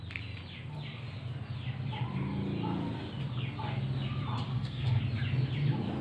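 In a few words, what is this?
cow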